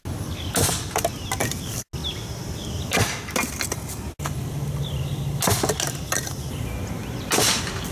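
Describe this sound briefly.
Helko camping hatchet's carbon-steel head chopping and splitting firewood and thin boards on a wooden chopping stump.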